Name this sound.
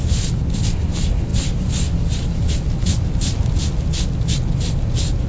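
scraping tool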